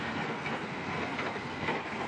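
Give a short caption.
A diesel-electric locomotive hauling an express passenger train comes closer, its engine hum growing steadily louder.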